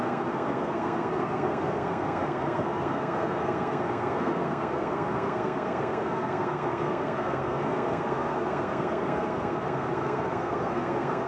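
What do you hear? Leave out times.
Steady cabin noise inside a Canadair CRJ700 in cruise-like level flight, the engines' sound and airflow over the fuselage blended into one even rushing noise. The two rear-mounted turbofans keep a constant tone throughout, with no change in power.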